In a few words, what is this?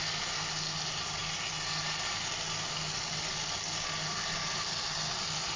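frying oil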